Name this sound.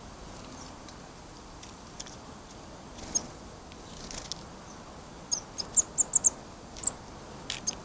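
songbird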